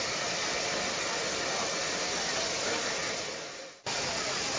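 Steam hissing loudly and steadily from a standing Beyer Peacock steam locomotive. The hiss fades away about three and a half seconds in, then comes straight back in at full level.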